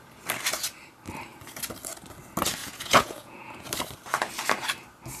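A plastic DVD case and its paper leaflet being handled: a run of irregular clicks, taps and rustles, the loudest about two and a half seconds in.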